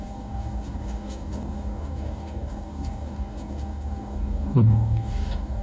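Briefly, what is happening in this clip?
Paintbrush bristles working and spreading acrylic paint on a wet palette's paper, faint scratchy strokes over a low steady hum.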